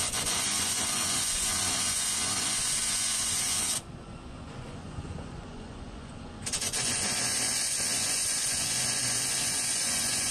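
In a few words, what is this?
welder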